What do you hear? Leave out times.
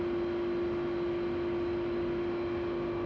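Hertz HSCFRECON 60 rotary screw air compressor with a 60 kW inverter-driven motor running steadily.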